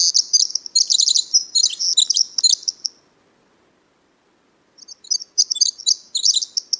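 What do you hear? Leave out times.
Pacific wren singing.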